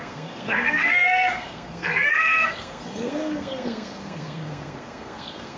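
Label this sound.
cat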